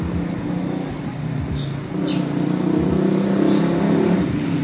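A motor vehicle engine running steadily, with a few low bumps.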